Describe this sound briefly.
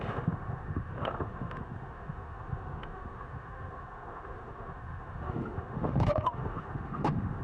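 Muffled water sloshing and churning around a camera held just under the sea surface, heard as a steady low wash. A handful of sharp knocks or splashes cut through it.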